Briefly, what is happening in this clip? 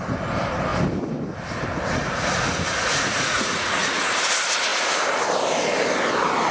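Radio-controlled model jet taking off and flying past.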